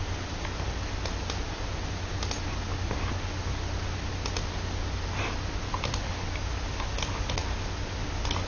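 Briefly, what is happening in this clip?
Computer mouse clicking at irregular intervals, short sharp clicks, many in close pairs, over a steady low hum.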